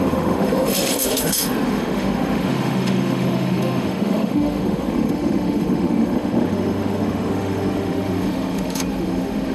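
Metal clinks as a truck air compressor head and spanners are handled, a cluster about half a second in and one more near the end, over a steady mechanical hum.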